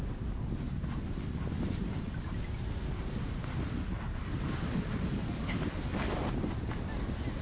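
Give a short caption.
Steady wind buffeting the microphone of a rider's camera as the horse moves at speed across open ground, a dense low rushing noise.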